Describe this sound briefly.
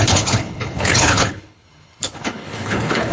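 Loaded wire racks of an open Kenwood dishwasher being handled, dishes and cutlery clinking and rattling.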